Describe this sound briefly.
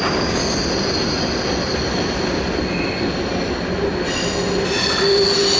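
Empty covered hopper cars of a long freight train rolling through a curve, their wheels squealing against the rail. Several high squeal tones come and go over the continuous rumble of wheels on track.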